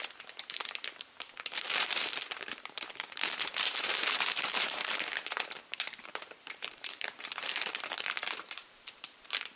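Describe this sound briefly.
Clear plastic bags crinkling as the plastic model-kit runners sealed inside them are handled and turned, in bursts with short pauses.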